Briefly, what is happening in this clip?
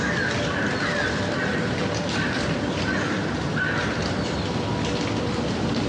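Gentle rain falling steadily.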